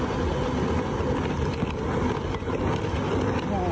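Electric hand mixer running steadily, its beaters churning through thick egg-yolk cake batter.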